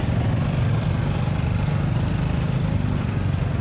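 A small engine running steadily, a continuous low hum that does not change.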